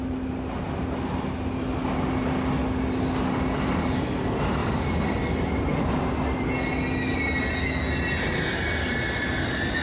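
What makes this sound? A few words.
train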